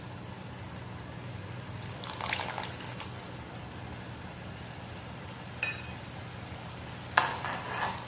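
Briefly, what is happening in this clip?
Sugar syrup bubbling in a nonstick pan while a metal spoon stirs it, scraping and clinking against the pan in short bursts.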